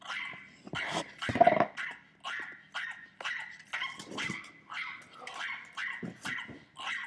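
Dog barking repeatedly, about two barks a second, after a short pause near the start; the loudest bark comes about a second in.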